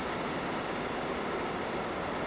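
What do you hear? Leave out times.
A long freight train of covered hopper wagons, hauled by a DB class 151 electric locomotive, rolls past with a steady rumble of wheels on rail.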